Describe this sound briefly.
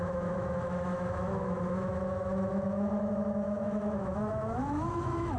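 The high-pitched buzz of an FPV racing quadcopter's four Lumenier RX2206 2350KV brushless motors spinning DAL Cyclone 5050C props, as heard from the onboard camera. The pitch holds steady.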